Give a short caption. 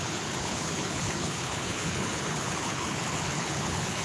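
Water pouring over a low river weir: a steady rushing.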